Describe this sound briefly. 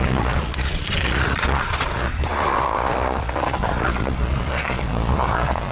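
Ice skate blades gliding and scraping on outdoor rink ice, with sharp clicks and scrapes as the skater strides and turns, over a steady low rumble.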